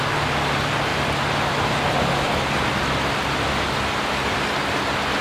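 Shallow creek water rushing steadily over rocks in a riffle, an even, continuous rushing.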